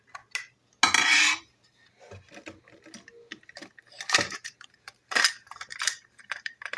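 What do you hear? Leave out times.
Hand reassembly of a plastic battery-powered toy train engine with a screwdriver: a run of small clicks and rattles from plastic and metal parts and screws.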